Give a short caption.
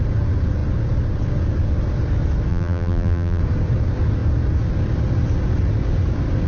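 BMW E39 540i's V8 under full-throttle acceleration, heard from inside the cabin.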